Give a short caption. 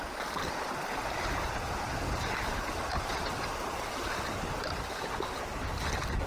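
Creek water rushing, with occasional splashes and knocks as hiking boots wade through the water over rocks.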